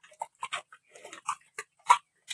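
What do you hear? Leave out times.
A pig eating from a trough of wet feed.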